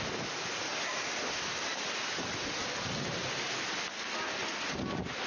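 Wind buffeting the microphone: a loud, steady rushing that turns gustier, with short buffets, in the last two seconds.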